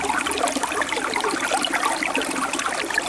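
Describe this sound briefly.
Small forest stream running over stones in a little waterfall: steady splashing and trickling water.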